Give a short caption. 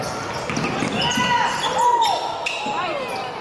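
Basketball dribbling and bouncing on a hardwood gym floor, with players and spectators calling out and talking throughout, all echoing in a large gym.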